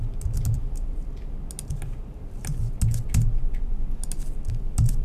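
Computer keyboard keystrokes: irregular clicks, some in quick runs, with a few heavier key thumps.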